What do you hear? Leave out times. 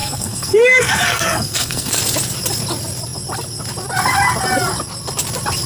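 A flock of native chickens clucking and calling as they feed, with rooster crowing among them.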